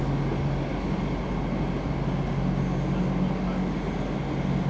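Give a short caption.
Stockholm Metro C6 subway car heard from inside the cabin while running: a steady rumble of wheels and running gear.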